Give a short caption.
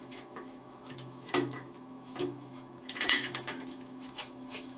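Metal clinks, taps and clanks of a socket wrench, bolts and steel parts as a motorcycle's frame and engine are bolted together, irregular and sharp, over a steady faint hum.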